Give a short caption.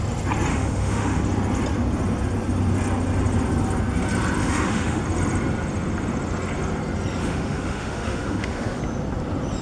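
Light single-engine propeller plane's engine running at low power as it lands and rolls past along the runway, over a steady low rumble.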